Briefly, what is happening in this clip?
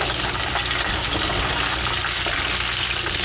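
Whole flour-coated rockfish deep-frying in a pan of hot oil.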